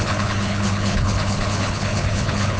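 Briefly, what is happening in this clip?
Three-blade ceiling fan running at speed.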